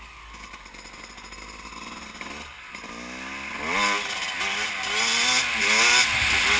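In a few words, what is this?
dirt bike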